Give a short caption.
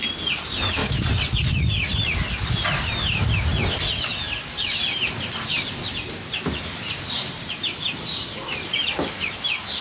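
A flock of young black chickens peeping constantly, many short, high, falling peeps overlapping.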